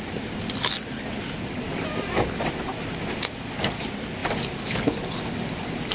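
Person chewing, with scattered soft mouth clicks and smacks, over a steady low background rumble.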